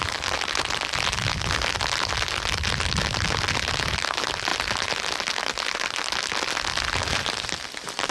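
Rain falling steadily: a dense hiss of many small drop hits, a little quieter near the end.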